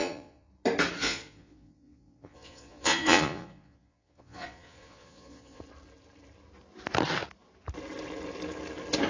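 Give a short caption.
Diced potatoes and flat beans frying in a pan: a steady sizzle with a spoon stirring and clicking against the pan.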